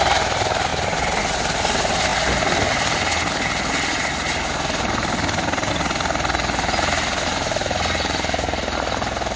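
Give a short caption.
Eurocopter EC120B Colibri helicopter flying low and close, running loud and steady: the rotor noise with the high, steady whine of its Turbomeca Arrius 2F turboshaft.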